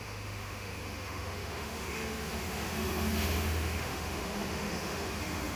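A motor vehicle's engine running with a steady low hum that grows louder to a peak about three seconds in, then eases a little.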